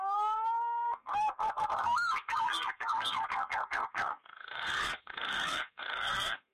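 Green pigeon (punai) calls used as a hunting lure. A long whistled note rises slightly, then a run of quick warbling whistles follows, and three harsh noisy notes end the call.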